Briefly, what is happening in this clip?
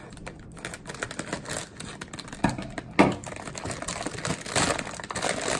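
Crinkly plastic cookie bag being cut open with scissors and pulled apart by hand: a run of irregular crackles and rustles.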